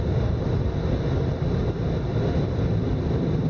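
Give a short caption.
Car wash air dryers blowing onto the car, heard from inside the cabin as a loud, steady rush of air.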